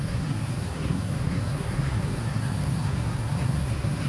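Steady low rumble of outdoor background noise, with no distinct event.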